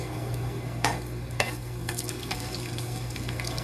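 Whole spices (bay leaves, cinnamon, cardamom pods and cumin seeds) frying in hot oil in a pan: a fine, steady crackle with a few sharper pops, the loudest about a second in and again half a second later, over a steady low hum.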